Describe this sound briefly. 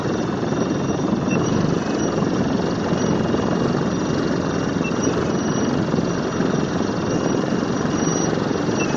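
Razeebuss Radicall V3 electric paramotor's motor and propeller running steadily under power, a whirring drone.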